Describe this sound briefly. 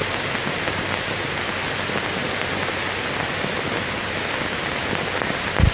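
Steady hiss of a blank soundtrack, broken by a few single sharp clicks.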